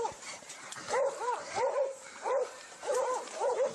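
Hunting dog barking rapidly, about three short barks a second: bay barking that holds a wild boar at bay.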